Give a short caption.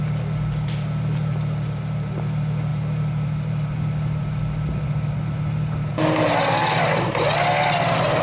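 Jeep Cherokee XJ engine idling steadily while the stuck Jeep is winched out.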